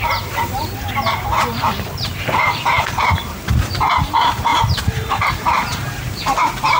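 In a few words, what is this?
chicken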